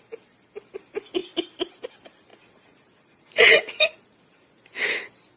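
A dog grunting in a quick run of short, snuffly pulses, about five a second, while it noses and burrows into a soft bed. About three and a half seconds in comes a loud, sharp burst, then a softer breathy one about five seconds in.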